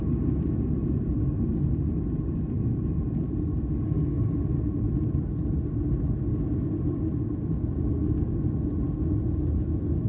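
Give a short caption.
Boeing 737-900ER's CFM56-7B turbofan engines at takeoff thrust, heard inside the cabin: a loud, steady rumble with a constant high hum, through the takeoff roll and liftoff into the climb.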